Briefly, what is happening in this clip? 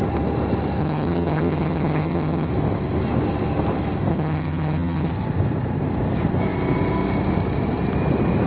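Steady engine and road noise of a vehicle driving along a road, heard from on board.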